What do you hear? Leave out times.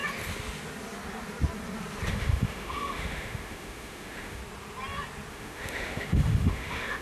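Many honeybees buzzing as they fly around a hive entrance, a steady hum. The colony is very active, bursting out after monsoon rain has kept the bees inside, and the beekeeper wonders whether they are stir-crazy.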